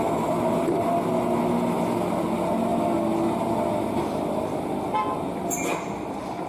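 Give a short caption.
Diesel engine of a Mitsubishi Fuso cargo truck loaded with coal, running steadily under load as it crawls around a hairpin bend.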